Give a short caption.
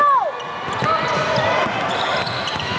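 Gym sound from a basketball game.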